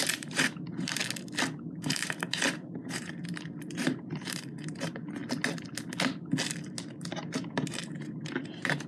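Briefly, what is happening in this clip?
Pink crackle slime made with beads being stretched, squeezed and pressed by hand, the beads giving irregular crackling pops and clicks.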